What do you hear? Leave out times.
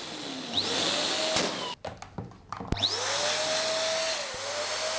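Electric twin-nozzle balloon air pump running in short bursts, filling balloons with a rush of air. Its motor whine rises as it spins up and slides down in pitch as it slows, over and over, and the sound cuts off abruptly a few times.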